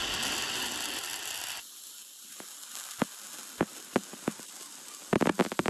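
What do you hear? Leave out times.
MIG welding arc running metal-cored steel wire (Select Arc 70C-6 LS) on carbon steel plate.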